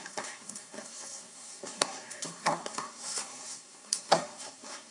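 Small dog's claws scratching and tapping at the edge of a wooden table as it paws at it: irregular clicks and scrapes, the sharpest about four seconds in.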